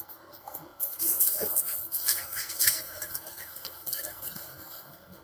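Fingers working a thick banana-and-mayonnaise conditioner through a child's hair: soft, scratchy rubbing strokes, loudest between a half and two and a half seconds in, then fading.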